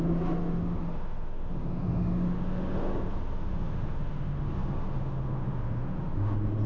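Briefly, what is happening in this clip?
Turbocharged 2.0-litre four-cylinder engine of a heavily tuned Mk7 Golf GTI, accelerating hard: its pitch climbs in several pulls through the gears, with a short sharp crack at three of the changes.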